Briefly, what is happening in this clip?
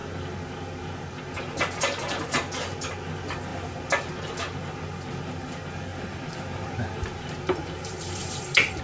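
Metal potato masher mashing boiled potatoes in a stainless steel bowl, with scattered clinks and knocks of the masher against the bowl.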